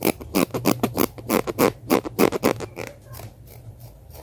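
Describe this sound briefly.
Plastic comb scratched right at the microphone, its teeth clicking in a long run of rapid little clicks.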